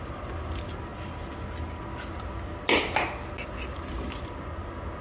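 Two sharp knocks about a quarter of a second apart, about three seconds in, as a small bowl strikes the rim of a mixing bowl while diced tomatoes are tipped in; otherwise only faint room background.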